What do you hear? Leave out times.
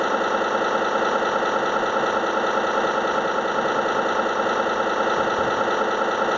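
Radio-controlled model truck's sound module playing a truck engine.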